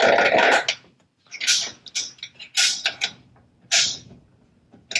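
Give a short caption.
Irregular short clinks and scrapes of hand tools and battery-cable terminals being worked loose.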